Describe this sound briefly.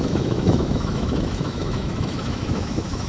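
Heritage passenger train running past at a level crossing, led by a Class 33 'Crompton' diesel locomotive, with the coaches' wheels on the rails. The sound is steady and slowly fades as the train moves away.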